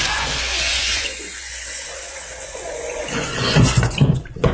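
Water running from a kitchen tap into the sink as a steady hiss, then a few loud, dull thumps a little before the end.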